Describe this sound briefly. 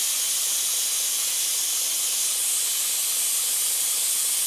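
Compressed air hissing loudly as the side wing of a Ki 100 Russell snowplow car is swung out by its air cylinders. The hiss starts suddenly and holds steady.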